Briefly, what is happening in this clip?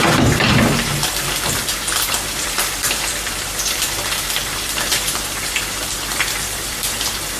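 Eggs sizzling in a non-stick frying pan on a gas hob, with a utensil scraping and tapping in the pan and the pan knocking on the burner grate.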